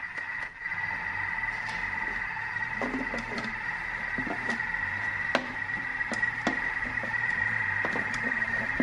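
Thermomix food processor motor running at low speed with a steady high whine while it browns minced meat. The spatula, pushed in through the lid opening, knocks and scrapes in the bowl, with sharp clicks from about two and a half seconds in.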